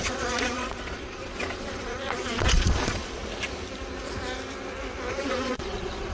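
Honeybees buzzing around an opened hive as the frames are worked, from a colony that is attacking the beekeepers. About two and a half seconds in there is a single sharp knock.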